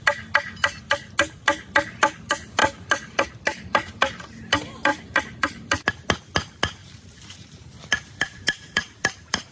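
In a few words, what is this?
knife chopping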